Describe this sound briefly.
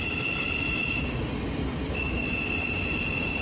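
Thameslink Class 700 electric train moving slowly out of the station, its wheels giving a steady high-pitched squeal over the rumble of the carriages.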